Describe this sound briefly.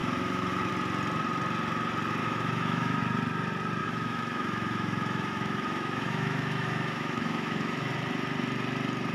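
BRRI hydrotiller's small air-cooled engine running steadily while the paddy tiller works through puddled mud, with a steady high whine over the engine hum.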